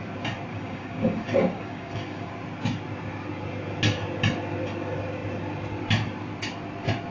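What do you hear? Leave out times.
Popcorn kernels popping one at a time in a lidded bowl inside a running microwave oven.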